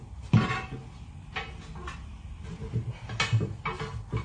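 Steel tire irons clanking against a truck wheel's rim as the bead of a truck tire is levered over it: about six sharp metallic knocks, the loudest about half a second in.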